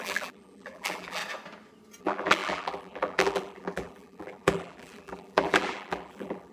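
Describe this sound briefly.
Kitchen handling sounds: a metal spatula scraping and clacking on a dark baking sheet as biscuits are lifted off, and a plastic storage container and its lid knocking as it is closed, in a string of irregular clicks and knocks.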